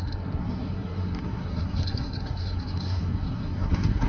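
Wind buffeting the microphone in a steady low rumble, with a run of knocks and rustles in the last second or so, the loudest just before the end, as a freshly caught fish is handled off the hook.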